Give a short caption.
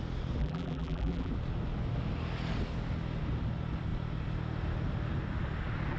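Steady wind rush buffeting the microphone of a camera mounted on a moving motorbike, over the motorbike's engine and road noise.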